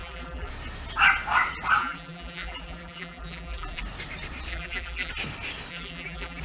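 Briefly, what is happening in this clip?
German Shepherd giving short yips while lying on its back being rubbed.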